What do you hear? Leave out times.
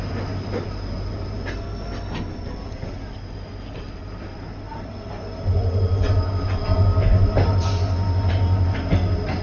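Indian Railways passenger coach running on the track, heard from an open doorway: a steady rumble of wheels on rail under a thin, steady wheel squeal as the train takes a curve.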